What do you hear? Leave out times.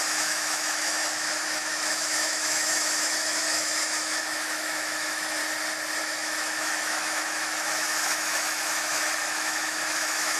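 Embossing heat gun running steadily: a loud, even buzzing rush of air over a constant hum, melting clear embossing powder on cardstock.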